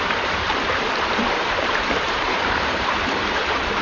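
Steady rushing of flowing water, like a creek running over rocks.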